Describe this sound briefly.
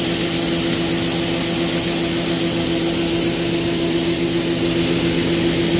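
John Deere 9500 combine running steadily while unloading, its engine and unloading auger making a steady drone with several hum tones. Over it is a strong hiss of shelled corn pouring from the auger spout into the grain wagon.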